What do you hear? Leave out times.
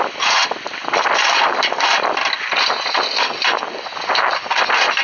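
Metal parts of an American No. 4 bench vise being handled during reassembly, the movable jaw slid into the body, giving rapid irregular clicks, scrapes and rattles.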